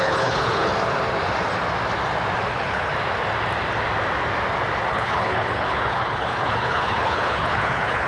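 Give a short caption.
Steady rushing noise of traffic on a wet day.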